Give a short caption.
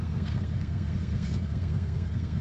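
Harley-Davidson Street 500's 500 cc V-twin idling steadily through its aftermarket Vance & Hines exhaust, with a few faint clicks from the surrounding traffic.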